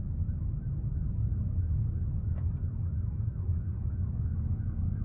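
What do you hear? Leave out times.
Car running along the road, its engine and road noise a steady low rumble inside the cabin, with a faint yelping emergency-vehicle siren rising and falling in quick repeated sweeps.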